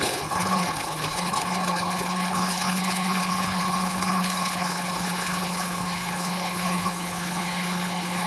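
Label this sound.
blender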